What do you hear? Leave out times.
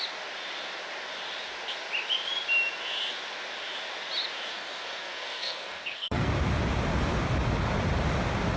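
Mountain stream cascading over boulders: a steady rushing hiss of water.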